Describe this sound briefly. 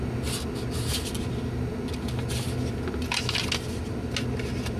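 Small rustles and clicks of a mobile phone being handled against the ear, over a steady low hum in a small room.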